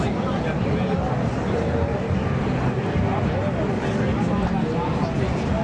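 Crowd chatter: several people talking at once, none clearly, over a steady low rumble.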